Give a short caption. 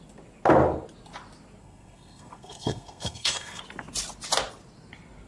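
Metal sliding door roller hardware being handled and set down on a tabletop: a scatter of short metallic clinks and knocks.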